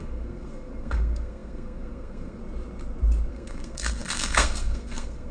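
A foil trading-card pack wrapper being slit and torn open, crinkling in a quick cluster of rustles about three and a half seconds in, after a faint click of cards being handled about half a second in.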